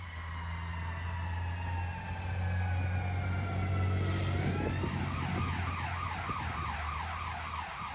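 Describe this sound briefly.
Emergency vehicle siren, first in slow falling wails.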